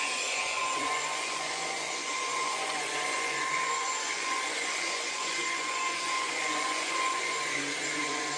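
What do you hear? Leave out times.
Lupe Pure Cordless stick vacuum running steadily with a high motor whine, its powered brush head pushed over carpet.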